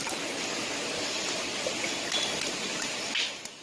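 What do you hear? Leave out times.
Shallow river water flowing and trickling over rocks.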